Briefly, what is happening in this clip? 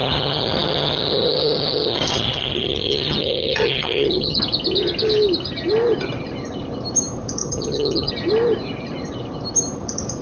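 Tableware handling.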